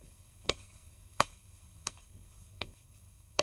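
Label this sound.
footsteps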